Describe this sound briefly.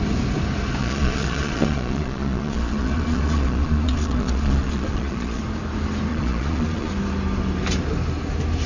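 Cabin sound of a 2008 Blue Bird All American rear-engine CNG school bus on the move.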